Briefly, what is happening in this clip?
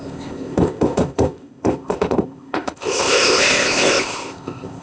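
A power drill boring into pine in two runs.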